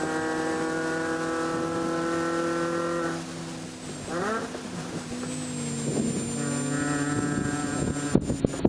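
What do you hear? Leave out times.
A 2006 Mini Cooper S JCW's supercharged four-cylinder engine at race pace, heard from inside the stripped cabin. It climbs in pitch as it pulls through third and fourth gear, and drops at gear changes and lifts several times.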